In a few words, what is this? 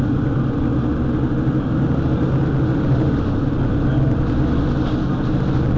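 bus engine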